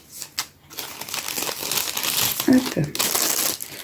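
A packet of paper tags being opened and handled: irregular paper-and-packaging rustling that builds to its loudest about three seconds in.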